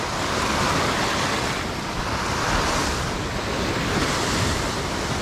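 Ocean surf washing against a rock shelf: a steady rush of white water, with wind buffeting the microphone.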